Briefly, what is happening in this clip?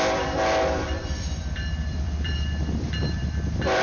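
Canadian Pacific freight train's diesel locomotive sounding its air horn: three long blasts with two short toots between them.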